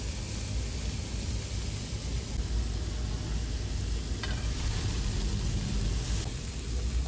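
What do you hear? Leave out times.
Pork belly sizzling steadily as it fries on a hot grill.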